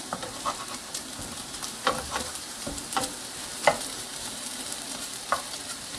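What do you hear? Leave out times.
Battered zucchini slices sizzling in oil in a nonstick frying pan, a steady hiss, with scattered sharp clicks and taps as spatulas turn the slices against the pan.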